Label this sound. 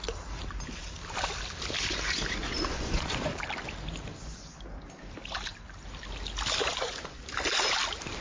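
fish splash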